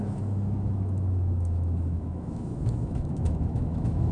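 Car engine droning steadily, heard from inside the cabin while driving, with a short dip in level about two seconds in.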